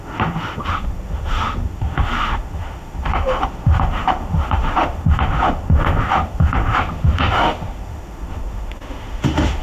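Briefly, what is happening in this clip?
Kitchen knife cutting a raw potato into cubes on a wooden cutting board: irregular knocks of the blade through the potato onto the board.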